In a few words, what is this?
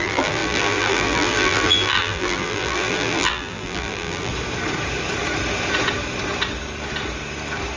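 electric mixer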